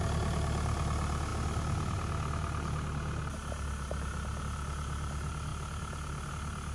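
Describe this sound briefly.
Ford 1920 compact tractor's three-cylinder diesel engine running steadily while towing a brush over turf.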